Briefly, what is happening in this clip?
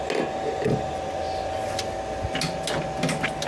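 Sharp metal clicks and clunks from the open headstock gearbox and controls of a 1938 lathe being handled, a dozen or so at uneven spacing.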